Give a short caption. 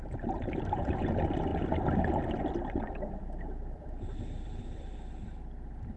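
Scuba diver breathing through a regulator: a short hiss on each inhale.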